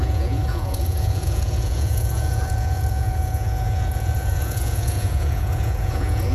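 Loud live hip-hop concert sound through a big PA, recorded on a phone: heavy, continuous distorted bass with a steady high note held over it, and faint crowd voices underneath.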